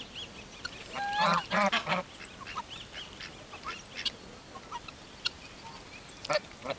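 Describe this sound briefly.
Domestic geese honking.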